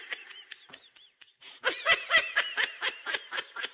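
A woman laughing in quick repeated high-pitched bursts, fainter at first and stronger from about two seconds in.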